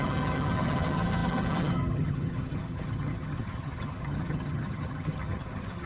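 Brass band holding a final sustained chord that ends about two seconds in, followed by quieter steady outdoor background noise.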